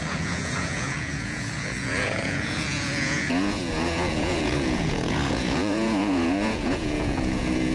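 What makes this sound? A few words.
dirt bike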